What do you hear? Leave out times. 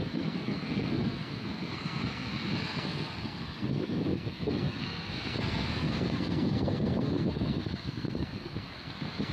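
Small waves washing in over a pebble beach.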